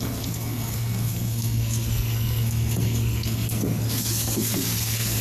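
Water dripping and pattering onto the deck, over a steady low hum. About three and a half seconds in, a hiss comes in.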